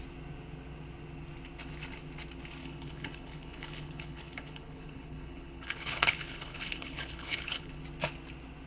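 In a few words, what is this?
plastic packaging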